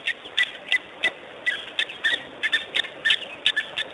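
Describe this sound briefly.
Small birds chirping.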